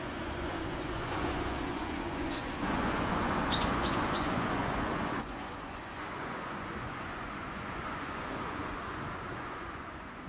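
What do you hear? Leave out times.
Road traffic noise, a steady rushing that swells and fades as vehicles pass.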